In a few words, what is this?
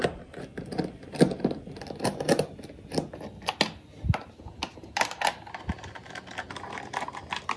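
hand tools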